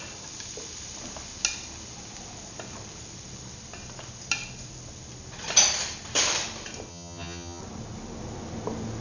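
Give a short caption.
Thick chili paste being stirred in a stainless steel stockpot: a long spoon scraping through it and clinking against the pot's sides.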